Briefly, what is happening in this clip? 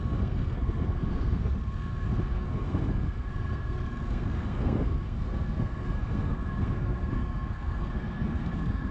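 Wind buffeting a GoPro's microphone during a fast downhill bicycle ride, a steady loud rumble with the bike's tyres rolling on the road. A faint steady high whine runs under it.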